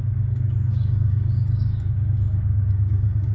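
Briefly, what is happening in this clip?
Steady low rumble that rises a little in loudness early on, with small birds chirping now and then above it.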